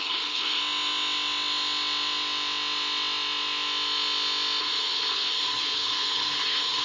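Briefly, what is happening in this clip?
Diamond saw blade of a CNC 5-axis bridge saw cutting stone at a bevel: a loud, steady high-pitched whine over a lower motor hum.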